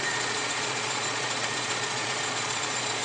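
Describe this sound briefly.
South Bend 10-inch Heavy lathe running under power, a steady mechanical whir of its motor and gear train with a thin high whine on top.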